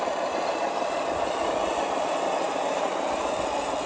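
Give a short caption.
Radio-controlled HG P802 8x8 truck hauling a lowboy trailer: its motor and drivetrain run steadily and grow louder as it comes near.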